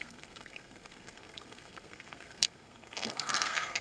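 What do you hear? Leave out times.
Water pouring and trickling, with irregular small clicks and splashes.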